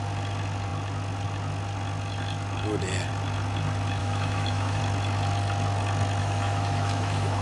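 Electric vacuum pump running with a steady low hum, evacuating a sealed jar of room-temperature water to very low pressure.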